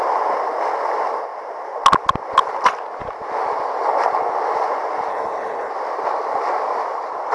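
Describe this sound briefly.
Whitewater rapids rushing steadily around a kayak running them, with several sharp knocks.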